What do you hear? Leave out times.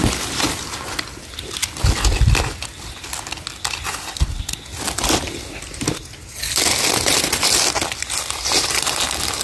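Dry leaf litter crinkling and rustling, with scattered small crackles, as hands dig through it and pick and trim mushrooms from the forest floor.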